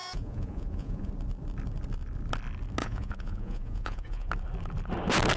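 In-car dashcam audio of a car driving: a steady low rumble of engine and tyre noise, with a few faint clicks and a loud, short rushing noise about five seconds in.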